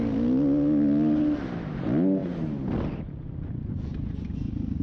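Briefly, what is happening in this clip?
Dirt bike engine revving up and down again and again through gear changes while riding a motocross track.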